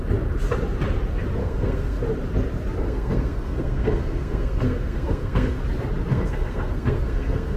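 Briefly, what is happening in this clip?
Escalator running: a steady mechanical rumble with a rapid clatter of the steps.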